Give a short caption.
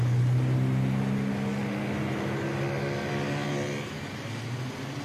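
Bus engines and street traffic.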